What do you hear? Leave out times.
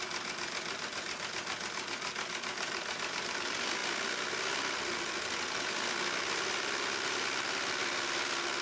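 Homemade electric V8 model engine running steadily, giving a rapid, even mechanical clatter.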